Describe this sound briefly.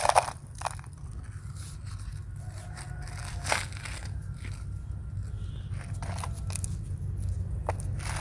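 A plastic toy shovel digging into a gravel pile: repeated scrapes and crunches of small stones and dirt, some tipped into a plastic toy dump truck, over a steady low hum.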